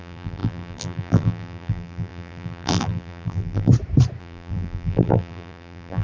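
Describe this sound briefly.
Hands handling sheets of drawing paper on a table: scattered light taps and clicks.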